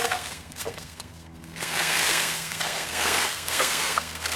Collège Pons, Perpignan, France - Ramassage des feuilles mortes
L'employé ramasse les feuilles mortes dans la cour à l'aide d'une pelle et d'un râteau et les charge dans son camion.